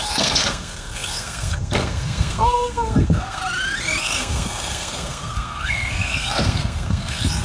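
Radio-controlled truck's motor whining up in pitch in short bursts as it accelerates again and again across asphalt, about four rising whines in all.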